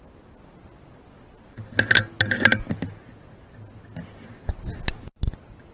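BSA R10 .177 PCP air rifle fired about one and a half seconds in: a short, sharp shot. It is followed straight away by a quick cluster of sharp metallic clicks, and a few lighter clicks come later.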